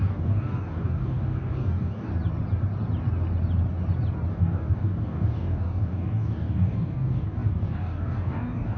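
Boat engines running with a steady low rumble, with faint ticking above it.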